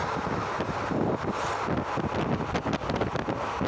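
Wind buffeting the phone's microphone held out of a moving passenger train, over the steady running noise of the train.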